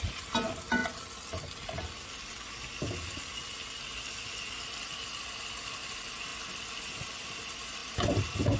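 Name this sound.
frying meat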